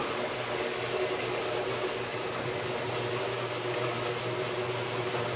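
Commercial LiftMaster garage door opener starting abruptly and running steadily with a motor hum and whir as it raises a sectional overhead door along its tracks; pretty quiet for its size.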